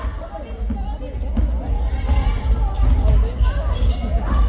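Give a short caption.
Basketball game on a wooden court in a large sports hall: the ball bouncing in irregular thumps amid people's voices, all echoing through the hall.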